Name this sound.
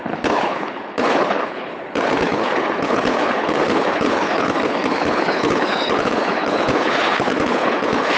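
fireworks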